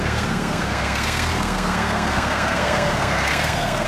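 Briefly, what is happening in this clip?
A tractor engine running steadily.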